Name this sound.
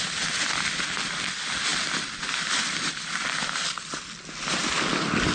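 plastic bag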